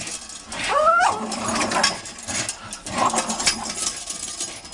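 Dogs tugging and hanging from hanging rope toys: a dog gives a rising whine about half a second in, over continual scuffling and rattling clicks.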